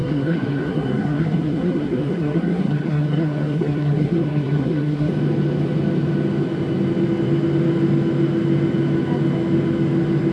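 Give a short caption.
Cabin noise of a Boeing 737-700 taxiing, its CFM56 turbofans running steadily at low power.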